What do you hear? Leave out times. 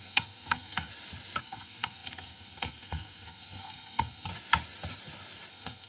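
Ampalaya (bitter melon) and egg sizzling in a nonstick frying pan while a wooden spatula stirs it, knocking and scraping against the pan. The sizzle is steady.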